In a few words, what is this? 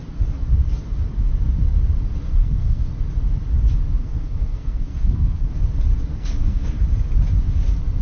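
hand tools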